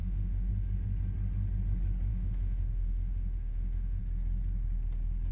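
Inside the cab, a 1972 GMC Sprint's engine runs at a steady low rumble as the car drives slowly in low gear on a freshly rebuilt Turbo 350 automatic transmission.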